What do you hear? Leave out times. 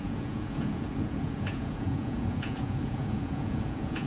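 Augsburg tram running along its track, a steady rumble and motor hum from the moving car.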